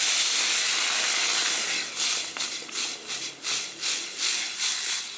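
Blended chickpea puree poured into a hot pot of frying onion and garlic: a steady sizzling hiss for about two seconds, then a run of uneven stirring strokes from a spatula in the pot, two to three a second, as the sizzle dies down.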